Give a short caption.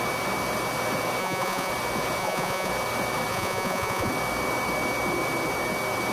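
An electric blower motor running steadily.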